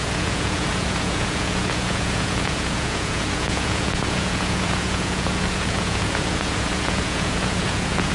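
Steady hiss and faint hum of an old film soundtrack, with a few faint clicks.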